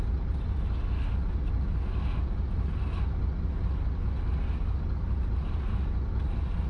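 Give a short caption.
Diesel engine of a Chenglong concrete mixer truck heard from inside the cab, a deep steady rumble.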